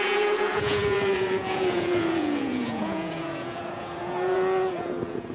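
Racing motorcycle engines running at a circuit. About two seconds in, one engine's note falls steadily over a second and a half as a bike goes by and eases off.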